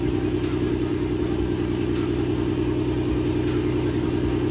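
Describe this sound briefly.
Nissan Skyline R32 GT-R's RB26DETT twin-turbo straight-six, rebuilt with forged internals, idling steadily.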